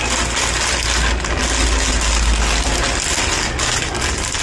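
Thin plastic shopping bag crinkling and rustling as it is folded and turned over by hand, with irregular crackles throughout.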